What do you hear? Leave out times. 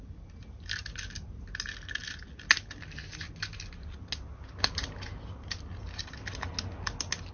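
Clear plastic wrapping crinkling and small die-cast toy cars clicking as they are handled and set down.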